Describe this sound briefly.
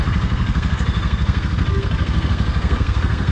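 Bajaj Pulsar NS200's single-cylinder engine running steadily as the motorcycle is ridden off-road, with scattered knocks and rattles from the rough track.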